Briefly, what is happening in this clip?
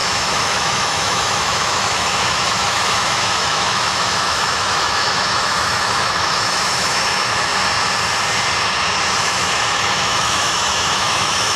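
Blackburn Buccaneer's twin jet engines running steadily at low power, a constant rushing noise with a high whine over it.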